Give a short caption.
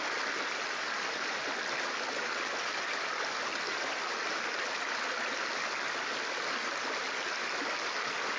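Shallow mountain river rushing over a rocky bed: a steady, even rush of flowing water.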